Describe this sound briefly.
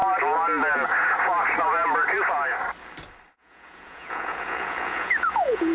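Single-sideband receiver audio from an Elecraft K3 transceiver being tuned across the 2-metre band: steady band hiss with garbled, off-tune sideband voices.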